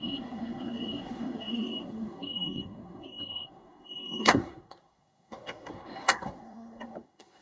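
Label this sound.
car door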